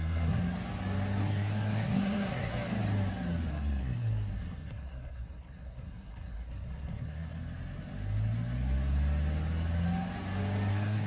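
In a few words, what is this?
truck engine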